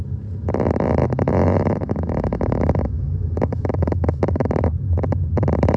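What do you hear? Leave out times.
Steady low rumble overlaid by irregular bursts of rustling noise, typical of wind and handling on a handheld phone microphone as it moves along a street.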